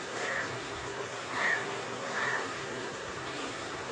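Three short bird calls, spaced about a second apart, over a steady background hiss.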